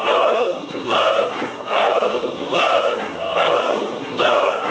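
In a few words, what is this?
chanting crowd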